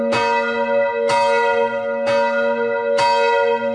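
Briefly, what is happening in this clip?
Church bell no. 3 (Hl. Maria), cast by Grassmayr of Innsbruck in 1957 and tuned to B4 (h'), swinging and ringing alone in a steady even rhythm of clapper strikes. Each stroke rings on into the next.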